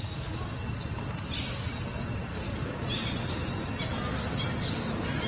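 Birds chirping in short, high, repeated calls that come in clusters about every second, over a steady low rumble of distant traffic.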